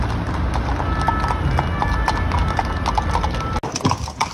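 Several horses walking on a paved road, their hooves clip-clopping in an uneven beat over a low steady rumble. Near the end the hoofbeats turn sharper and closer.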